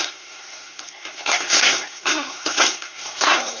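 Taped cardboard parcel box being torn open by hand: packing tape ripping and cardboard flaps rustling in several short bursts, the loudest near the end.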